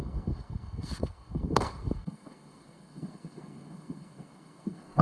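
Baseballs pitched into a catcher's mitt: a sharp pop about two seconds in and a louder, closer pop near the end, over outdoor rustle.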